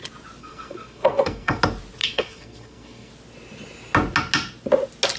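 Light clicks and knocks of a spice container and a plastic measuring spoon being handled as black pepper is measured out and tipped into a stockpot. They come in two short clusters, one about a second in and another about four seconds in.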